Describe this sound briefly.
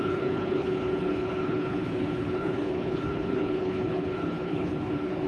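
Steady machinery drone of a running PE pipe extrusion line for large 630 mm pipe.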